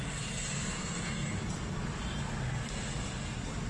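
Steady hum and hiss of background noise, with a couple of faint clicks from handling near the middle.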